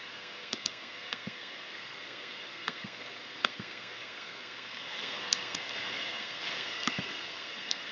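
Computer mouse clicking, a dozen or so sharp clicks spread out and often in quick pairs, over near-silent room tone. A faint hiss rises slightly about halfway through.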